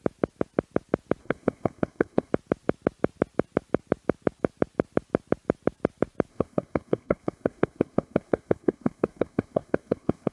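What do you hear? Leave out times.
Theta-frequency meditation tone.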